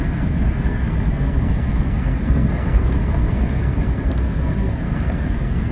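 Steady low rumble inside a vehicle's cabin as it drives slowly along a gravel road: engine and tyre noise.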